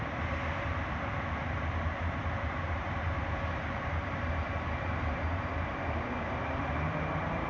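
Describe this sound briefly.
Moscow Metro train running between stations, heard from inside the car: a steady rumble and hum.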